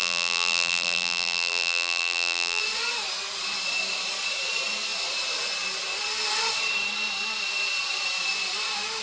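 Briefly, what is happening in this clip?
Blade 120 SR micro RC helicopter's electric motor and rotor whining steadily in flight, the pitch wavering a little with throttle.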